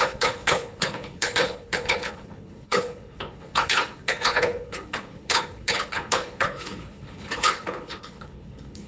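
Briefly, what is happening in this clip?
A 5/16-inch wrench working a microwave magnetron's mounting nuts loose on the sheet-metal plate.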